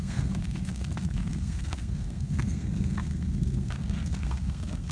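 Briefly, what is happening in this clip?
Steady low rumble of wind buffeting a phone microphone.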